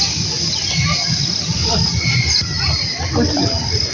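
Insects chirping in a fast, regular repeating pattern over a low rumbling background.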